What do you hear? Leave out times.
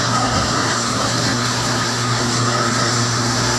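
Tractor-driven threshing machine running steadily: a continuous mechanical drone of the tractor engine with the whir of the thresher's drum, pulleys and V-belts, and a faint steady high whine over it.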